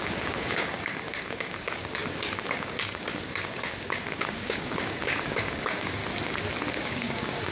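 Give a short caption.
Heavy rain falling steadily on a wet sand arena.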